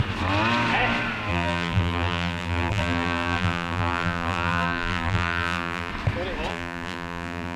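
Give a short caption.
A motor engine revving up and falling back again and again, over a pulsing low hum.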